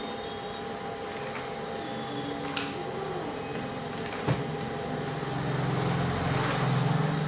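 Scissors and cardboard handled on a tabletop over a steady background hum: a sharp click about two and a half seconds in and a lighter knock about a second and a half later. In the second half a low rumble swells and then fades.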